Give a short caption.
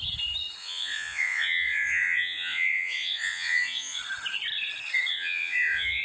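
Several songbirds singing, a dense run of short chirps and warbling phrases, over a steady high-pitched hiss of insects.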